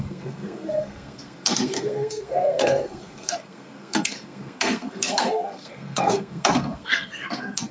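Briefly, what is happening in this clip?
A spatula scraping and knocking against a nonstick frying pan while brinjal slices are stirred and turned in it, in irregular clicks and scrapes.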